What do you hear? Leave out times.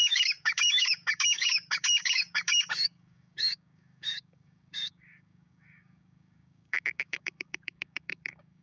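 Grey francolin (teetar) calling.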